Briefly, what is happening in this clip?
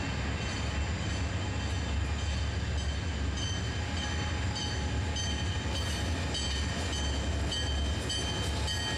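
Diesel freight train passing close: the locomotives' engines give a heavy low rumble, and the cars' wheels clack in an even rhythm over the rail joints. Steady high-pitched wheel squeal runs through the first two-thirds and fades out.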